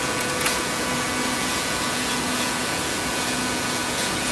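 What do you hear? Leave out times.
Horizontal hydraulic baler running with a steady machine hum.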